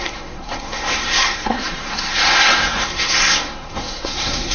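Rustling and rubbing of the clear protective plastic film on a diamond painting canvas as it is handled and shifted, in several soft swells.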